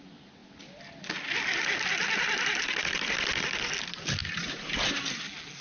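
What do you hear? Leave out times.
Baitcasting rod and reel being worked: bursts of rushing line and spool noise full of fast clicking, with a few sharp knocks of handling.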